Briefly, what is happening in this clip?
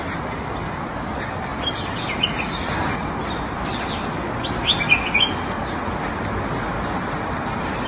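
Small birds chirping on and off over a steady outdoor background hiss.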